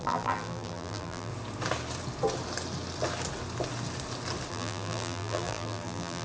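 Chicken pieces sizzling in a nonstick wok as they are stir-fried with Thai basil, a wooden spatula knocking and scraping against the pan. Two sharp knocks about half a second in are the loudest sounds.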